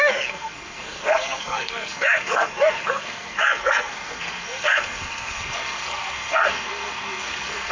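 Dogs barking and yipping in short single barks, about eight scattered irregularly over several seconds.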